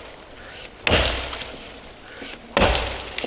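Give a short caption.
Vintage Plumb axe, a 2¼-pound head on a 24-inch boy's axe handle, chopping into a fallen dead log.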